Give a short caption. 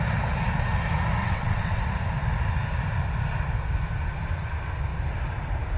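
Jet airliner's turbofan engines.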